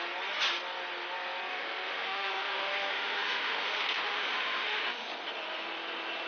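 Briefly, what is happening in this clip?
Subaru Impreza WRX STI rally car's turbocharged flat-four engine, heard from inside the cabin at full stage pace: the revs climb and drop again and again through gear changes and braking. Several short bursts of louder noise break through over the engine.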